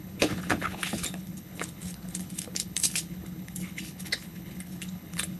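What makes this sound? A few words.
candy wrapper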